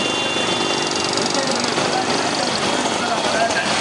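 Engines of a pack of motorcycles running close together, with men's voices shouting over them.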